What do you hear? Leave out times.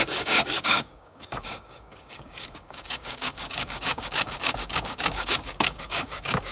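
Hand saw cutting wood in quick back-and-forth strokes.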